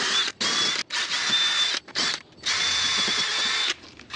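Cordless drill spinning a wire wheel against the rusty wheel hub face, scrubbing the rust off. It runs in about five short stretches with brief stops between, a steady high whine over the scraping.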